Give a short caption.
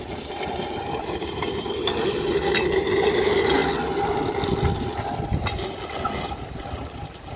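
JP Minimower hand-pushed cylinder mower: its spinning reel whirs as it is pushed across the grass.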